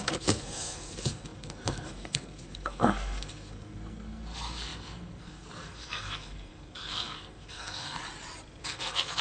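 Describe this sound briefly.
Sheets of cardstock being handled, slid and rubbed against each other and the craft mat, in short scraping rustles.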